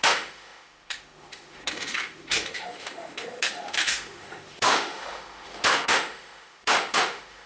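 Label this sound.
handgun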